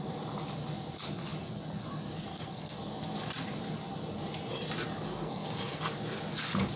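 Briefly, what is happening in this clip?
Hands stuffing onion between the skin and meat of a raw turkey: faint wet squishing and a few short clicks over a steady low hum.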